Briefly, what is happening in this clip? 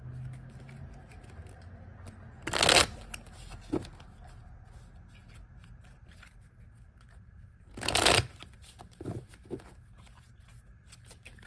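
Tarot deck being shuffled by hand.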